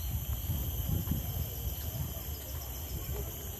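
Wetland ambience: a steady high-pitched drone of insects, under a low rumble of wind on the microphone.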